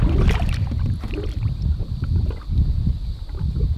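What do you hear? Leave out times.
Lake water sloshing and splashing against the side of a boat as a largemouth bass is held in the water and let go, over a low rumble of wind on the microphone.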